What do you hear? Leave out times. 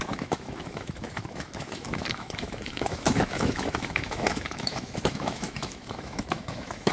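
Hooves of several walking horses clopping and clattering on a rocky, loose-stone trail: a steady, irregular stream of knocks.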